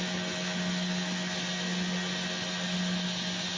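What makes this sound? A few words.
CNC router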